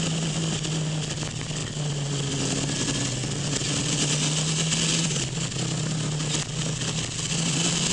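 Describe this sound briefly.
Motorcycle engine running under way, its note rising and falling again and again as the bike accelerates and slows through the bends, with a steady rush of wind noise over it.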